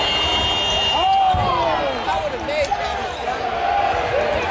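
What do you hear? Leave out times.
Basketball game play heard from the stands: sneakers squeaking in short chirps on the hardwood court and the ball bouncing, over a steady murmur of crowd voices in a large arena.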